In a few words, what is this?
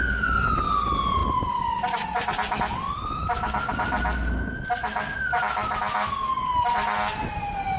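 siren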